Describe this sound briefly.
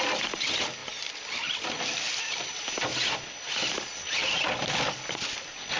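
Radio-controlled scale rock crawlers driving over rocks and dry leaves: an irregular crunching and rustling of leaves with sharp clicks and scrapes of tyres and chassis on stone.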